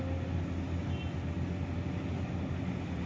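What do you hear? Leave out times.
Diesel truck engines idling steadily, a low, even hum.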